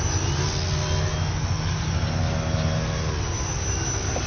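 Electric motor and propeller of a superlight Twisted Hobbys Crack Laser foam 3D plane, with a steady buzz whose pitch shifts with the throttle. The pitch steps up about two seconds in and eases back a second later.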